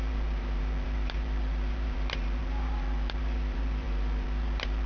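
Four short computer mouse clicks, roughly a second apart, over a steady low electrical hum.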